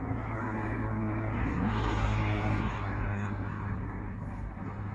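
Engine hum of a passing motor vehicle: a steady low drone that swells to its loudest about two and a half seconds in, then eases off.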